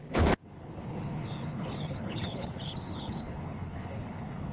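A short, very loud burst of noise in the first half second, cut off sharply. Then small birds chirping in a run of short, quick high notes for a couple of seconds over a steady low rumble.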